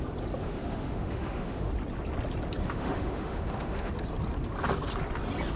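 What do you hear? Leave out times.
Wind buffeting the microphone over steady surf washing on shoreline rocks.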